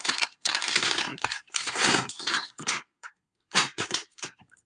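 Crinkly wrapping rustling and crackling in loud bursts as a package is unwrapped by hand, thinning to a few light crackles in the last second or so.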